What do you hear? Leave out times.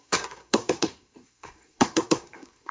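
Silicone pop-it fidget toys and other fidget toys handled and put down on a table: irregular runs of sharp clicks, taps and soft thuds.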